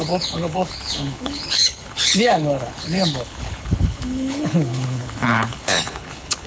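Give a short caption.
Sun conures calling.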